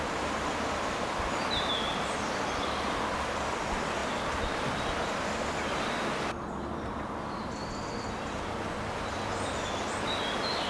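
Outdoor countryside ambience: a steady rushing background with a few short bird chirps, about 1.5 s in and again near the end. The hiss thins out suddenly a little past halfway, at a cut.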